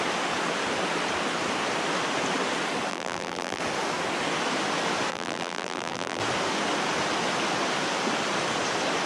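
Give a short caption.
Steady rushing hiss of a creek running over rocks, even and unbroken, with no distinct splashes or knocks.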